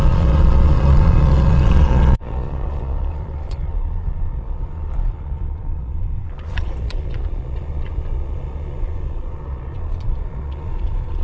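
Boat engine running: a loud, steady drone for about three seconds, then a sudden drop to a quieter, evenly pulsing low engine rumble. A few sharp clicks come about six seconds in.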